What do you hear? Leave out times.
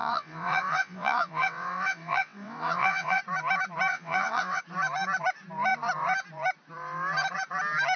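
Geese honking and clucking.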